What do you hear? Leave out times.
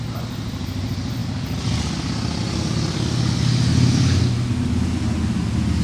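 Motor vehicle traffic: a low engine rumble that grows steadily louder.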